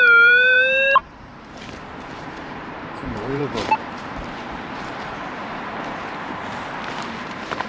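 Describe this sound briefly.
Metal detector sounding off on a buried target.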